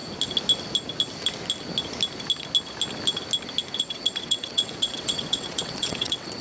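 Teaspoon stirring in a small cup or glass: a quick, regular metallic clinking of about four or five strikes a second that stops just before the end.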